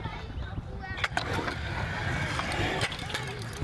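Stunt scooter wheels rolling on skatepark concrete over a low rumble, with a few sharp clacks of the scooter striking the concrete.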